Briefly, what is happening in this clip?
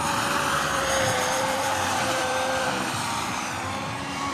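Turbine-powered radio-controlled scale Bell 206 JetRanger helicopter in flight: a steady turbine whine with rotor noise.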